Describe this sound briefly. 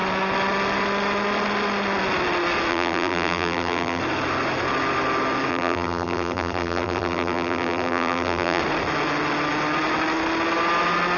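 Cadet kart engine heard onboard at speed.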